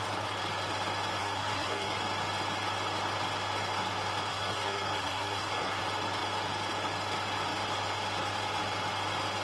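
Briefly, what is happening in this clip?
Metal lathe running under power feed while a turning tool takes a 2 mm deep cut in mild steel: a steady motor and drive hum with the even hiss of the cut. The cut runs smoothly without chatter.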